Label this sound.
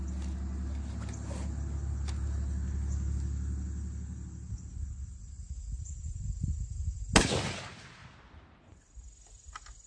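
gunshot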